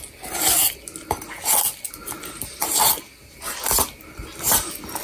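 Boning knife cutting and scraping along the bone of a raw whole chicken as skin and flesh tear away: a handful of short, faint wet cuts and scrapes, with one sharp click about a second in.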